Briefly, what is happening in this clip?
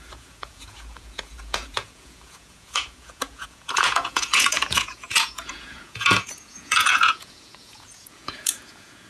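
Light clicks, knocks and rattles of hard plastic parts being handled as the clear plastic cover over an electric shower's wiring is unscrewed and lifted off and the switch block is moved.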